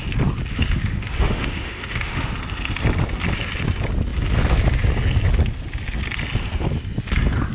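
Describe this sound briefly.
Wind rushing over the microphone, with the crunch of a mountain bike's knobby tyres rolling fast down a loose gravel trail. Many short clicks and knocks from stones and the bike run through it.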